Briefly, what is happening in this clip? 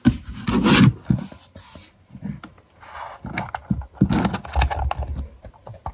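Handling noise from unpacking drone gear: a nylon carrying bag and a plastic drone remote controller being picked up and moved about, with irregular rustling, scraping and light knocks in short bunches between quiet gaps.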